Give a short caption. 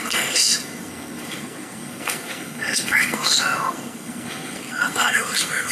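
A man whispering close to the microphone in short phrases.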